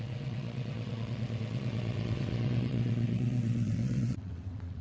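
A car's engine running as the car drives out past, growing louder, with the engine note holding steady. The sound breaks off suddenly just past four seconds in.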